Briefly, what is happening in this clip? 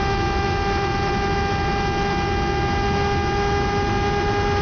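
Electric pusher motor and propeller of a Mini Drak FPV flying wing, heard through the onboard camera as a steady, high, even drone of nearly constant pitch in flight, over a wash of wind noise.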